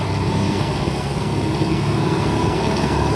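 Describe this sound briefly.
Wheeled hydraulic excavator's diesel engine running steadily as its bucket smashes an old wooden fishing boat.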